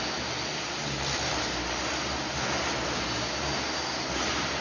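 Two radio-controlled helicopters flying 3D aerobatics: a loud, steady rushing noise from their rotor blades, with low pitch shifts as the rotors are loaded and unloaded, in a large hall.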